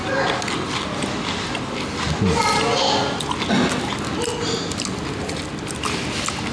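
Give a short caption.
Crackling and crunching of extra-crispy fried chicken coating as it is torn apart by hand and chewed, heard as many small, irregular crisp clicks. Voices murmur in the background.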